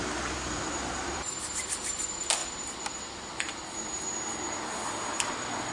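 Steady background noise with a faint high whine, and a few short clicks as a laptop is worked. A low hum drops out about one and a half seconds in.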